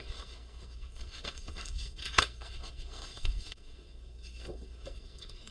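Paper album inserts and packaging rustling and crinkling as they are handled, with scattered small clicks and a sharper tap about two and a half seconds in.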